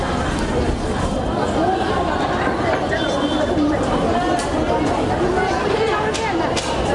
Imphal, Manipur, Indien - market
Ima market in Imphal
[Olympus ls1]